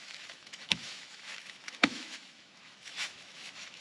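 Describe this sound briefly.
A knife cutting down onto a wooden board.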